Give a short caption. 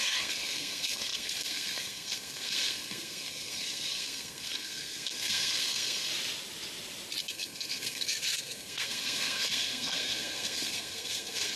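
Soft rustling of clothing and crunching of snow-covered ice as a hand moves over it, with scattered small clicks.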